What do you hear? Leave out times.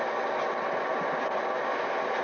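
Hook-and-loop strips and sanding discs being handled.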